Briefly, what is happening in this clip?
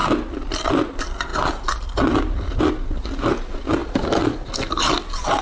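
Hard clear ice cubes being bitten and chewed.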